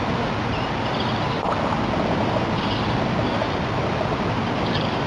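A croquet mallet strikes a ball once about a second in: a single short, sharp clack.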